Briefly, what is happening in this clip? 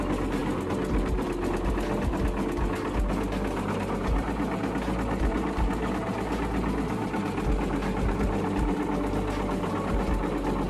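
Kirloskar single-cylinder diesel engine of a concrete mixer running steadily with a fast, even chugging beat, just started after its crank plate was refitted and its belt pulley tightened.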